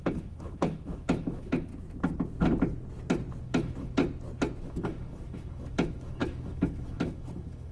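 Phillips screwdriver backing a screw out of the plastic trunk-lid trim, a run of irregular sharp clicks, roughly two a second, thinning out near the end.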